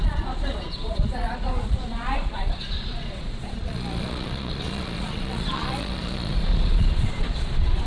案山里, Magong City - In the temple square
In the temple square, Wind, Birds singing